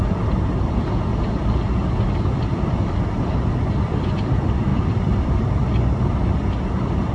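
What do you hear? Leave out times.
Steady low rumble of a car moving slowly on a snowy road, its engine and tyres heard from inside the car, with a few faint light ticks.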